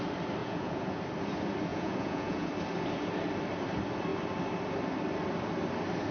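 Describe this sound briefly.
Steady, even background noise, like traffic or a running fan.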